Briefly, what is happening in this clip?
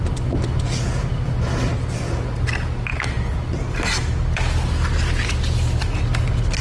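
Cardstock being handled while a box is glued together: a scattered series of light clicks and taps as a pen-style glue applicator is used and set down.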